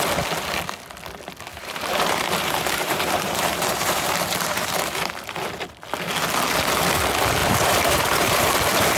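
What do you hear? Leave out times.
Loose gravel crunching steadily under the aggressive-tread foam-filled tyres of a Quantum Stretto power wheelchair as it drives.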